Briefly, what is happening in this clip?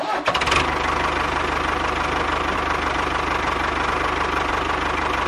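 Tractor engine running steadily.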